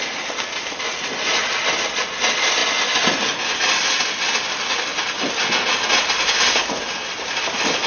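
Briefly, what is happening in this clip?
"Festival" ground fountain firework spraying sparks with a steady hiss and many small crackles.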